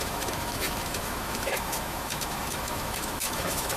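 About a dozen light, scattered clicks and taps from a screwdriver and small screws and plastic parts being handled on a laptop LCD screen assembly resting on a wooden table, against near silence.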